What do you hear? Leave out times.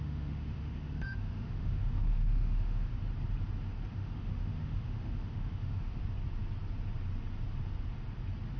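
Steady low rumble of engine and road noise heard from inside a moving car's cabin at highway speed.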